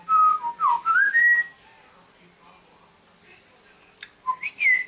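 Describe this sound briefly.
Budgerigar whistling in short phrases of clear notes and quick upward glides, about six bursts with pauses between them.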